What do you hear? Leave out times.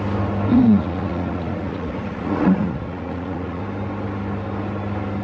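Steady low appliance hum, such as a fan, under close eating sounds.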